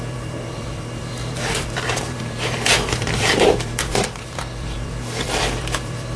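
Two smartphones handled by hand: rustling and rubbing as they are picked up and turned, then a sharp click just past four seconds in as the cases knock together, and a softer rub a little later. A steady low hum runs underneath.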